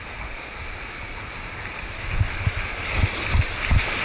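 Steady wash of surf breaking on jetty rocks. From about halfway in, a run of dull low thumps, roughly three a second and growing louder, as a spinning rod is jerked and its reel cranked to work a jig.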